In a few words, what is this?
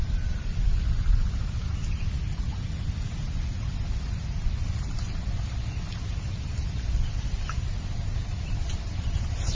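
wind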